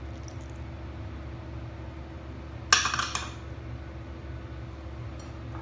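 A sharp clink of kitchenware about three seconds in, a short cluster of knocks with a little ringing, over a faint steady hum.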